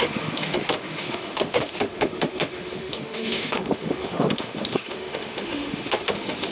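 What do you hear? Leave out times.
Hammer blows nailing timber formwork boards, coming in quick runs of sharp strikes.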